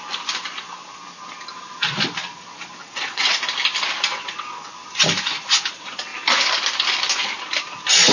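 Plastic zip-top bag crinkling and rustling as marinated chicken wings are pulled out of it and laid in an air fryer basket, with a few soft knocks; the loudest knock comes near the end.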